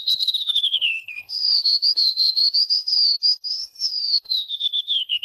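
Golden-bellied gerygone (remetuk laut) singing: a quick trill of high whistled notes falling in pitch, then a long wavering whistle that slides down again near the end.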